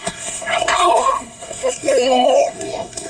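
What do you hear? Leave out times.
Children's high voices calling out and laughing in play, several at once, with pitch sliding up and down.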